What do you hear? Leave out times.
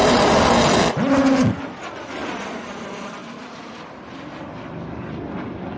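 F-16 fighter jets flying past on low passes.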